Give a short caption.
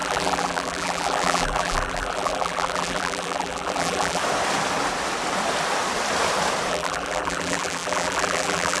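Steady rush and wash of sea water churning past the hull and in the wake of a sailboat under way, an even hiss of moving water.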